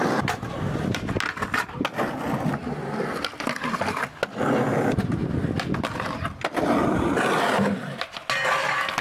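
Skateboard wheels rolling on concrete with a steady rumble, broken by repeated sharp clacks of the board: tail pops, landings and trucks knocking on the ground.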